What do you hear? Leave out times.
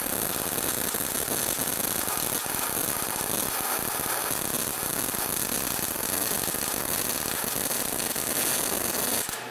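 Spray-transfer MIG welding arc from an ESAB Rebel 235 running at about 290 amps and 26 volts on 95% argon/5% oxygen shielding gas: a steady, dense hiss with a slight crackle, which the welder takes for a sign that the arc length is just barely short.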